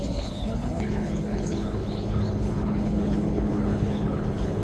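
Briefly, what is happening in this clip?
Outdoor ambience of people's voices in the distance.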